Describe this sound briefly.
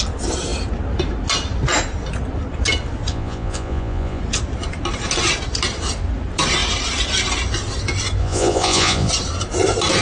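Metal chopsticks clicking and scraping against a thin aluminium ramyeon pot, with several stretches of noodle slurping and eating in between.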